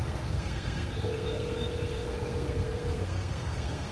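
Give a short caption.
Telephone ringback tone heard through a phone's speaker.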